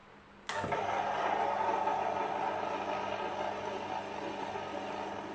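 Table-top wet grinder running steadily, its stone rollers turning in the stainless steel drum and grinding soaked urad dal with water into idli batter. The sound comes in abruptly about a second in.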